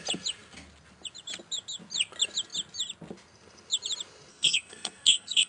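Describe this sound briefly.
Young chicks peeping in quick series of short, high, downward-sliding peeps, with rustling and tapping as they peck in wood shavings.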